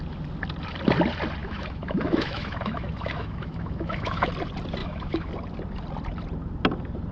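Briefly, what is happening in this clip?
Water splashing and sloshing in short, irregular bursts as a hooked red drum is fought on a bent spinning rod, over a steady low rumble of wind on the microphone.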